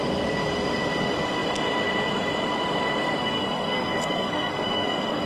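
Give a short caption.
Siemens Desiro ML electric multiple unit pulling away, its motor whine of several steady high tones slowly fading as it recedes.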